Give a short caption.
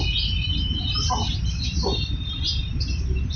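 A brood of young chicks peeping busily in high, rapid chirps.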